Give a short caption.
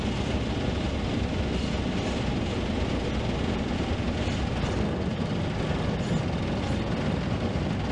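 Steady cabin noise of a Van's RV-12 light aircraft in the landing flare and touchdown: its Rotax engine turning over at idle with the propeller windmilling, mixed with airflow and a low rumble.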